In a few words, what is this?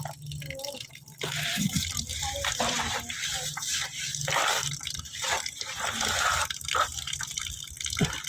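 running water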